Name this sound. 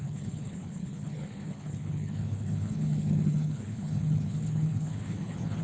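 vehicle engine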